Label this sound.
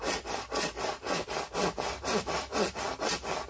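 machete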